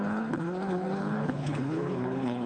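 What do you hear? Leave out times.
Rally car engines revving, their pitch rising and falling throughout.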